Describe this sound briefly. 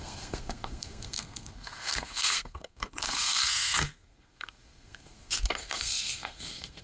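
Paper packaging of a Google Pixel phone case being torn open, slid apart and unwrapped by hand: irregular tearing, rustling and crinkling with sharp clicks.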